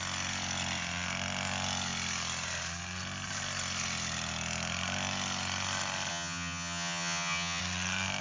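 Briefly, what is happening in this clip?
Petrol brush cutter running at working speed while cutting grass. The engine's pitch rises and falls again and again.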